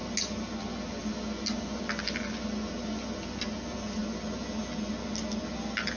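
Side cutters snipping zip ties off an RC crawler's wiring: a handful of sharp clicks at irregular spacing, with small plastic handling rattles, over a low steady hum.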